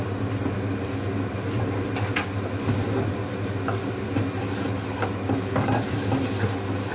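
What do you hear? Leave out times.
A spatula stirring and scraping onion paste and ground spices as they fry in oil in a pan over a low flame, with a low sizzle and scattered sharp taps of the spatula on the pan. A steady low hum runs underneath.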